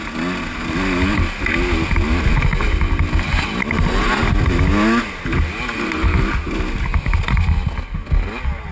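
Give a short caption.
Husqvarna WRE125 two-stroke enduro engine revving up and down over and over while the bike is ridden along a trail, with wind buffeting the helmet microphone.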